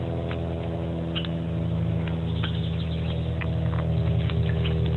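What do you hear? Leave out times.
Short, irregular scrapes and clicks of a steel striker drawn along a magnesium fire starter's spark rod, throwing sparks onto tinder to light a fire, over a steady low hum.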